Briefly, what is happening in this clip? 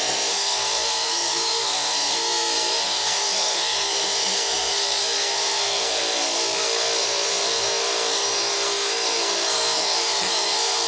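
Corded electric dog grooming clippers running with a steady hum while they trim the fur between a dog's paw pads.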